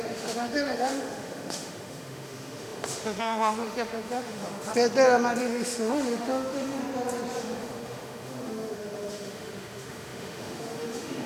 Catedral, Salamanca, Espanha, Catedral ambient
Salamanca_Cathedral, people, spanish, kids, birds, interiors ressonace